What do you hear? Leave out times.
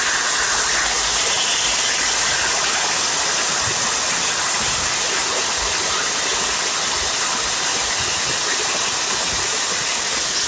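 Heavy rain and floodwater rushing along a street, a steady hiss of water throughout.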